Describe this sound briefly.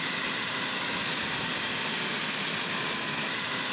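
Model gas-turbine engine of a radio-controlled Bell 430 scale helicopter running with the helicopter on the ground and its four-bladed rotor turning.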